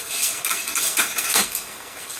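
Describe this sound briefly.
Hand-cranked coil winder clicking and rattling as it is turned, winding wire onto a stepped coil former to rewind a water pump motor. Two runs of rapid clicking.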